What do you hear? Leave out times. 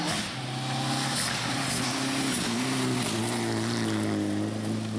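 Rally car engines at full effort on a gravel stage, revving up and dropping back again and again through gear changes and corners, with gravel and stones spraying from the tyres.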